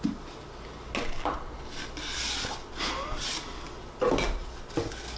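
Cardboard mailing tube being opened by hand: a few sharp clicks, then scraping and rubbing as the end cap is worked off, and several louder knocks on the tube near the end.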